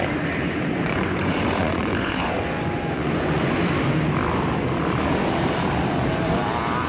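Several motocross bikes racing around an indoor dirt track, their engines revving up and falling back in overlapping rising and falling whines.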